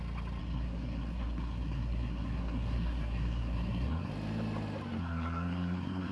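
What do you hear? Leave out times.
Chickens clucking inside plastic transport crates.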